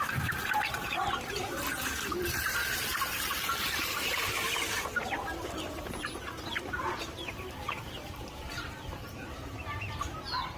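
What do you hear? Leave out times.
Backyard chickens clucking, with scattered sharp clicks throughout.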